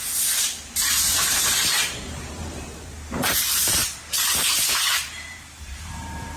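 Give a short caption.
Handheld air blow gun hissing in about a dozen short blasts of compressed air, cleaning an aluminium motorcycle wheel hub, with a few sharp knocks in between.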